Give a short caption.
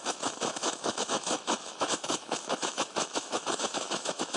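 Small ground firework burning on the ice.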